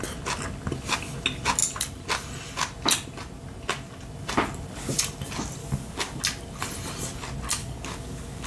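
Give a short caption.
Close-up eating sounds: a person chewing and smacking on food.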